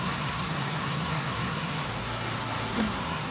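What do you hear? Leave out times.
Small gas engine on a Harbor Freight towable trencher running steadily and powering its hydraulics while the digging arm is worked with the control levers.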